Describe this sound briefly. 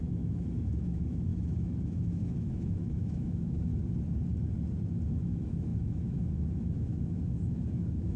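Boeing 767-400ER's General Electric CF6 turbofan engines at takeoff thrust, heard inside the cabin beside the engine. Steady, deep engine noise with a low hum and the rumble of the takeoff roll.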